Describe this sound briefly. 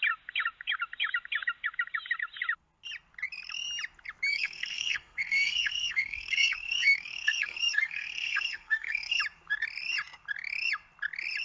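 Penguin calls: a fast chattering run of squawks.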